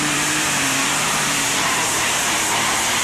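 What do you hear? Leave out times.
Minneapolis-Moline pulling tractor's engine running at full power under load as it pulls the sled down the track.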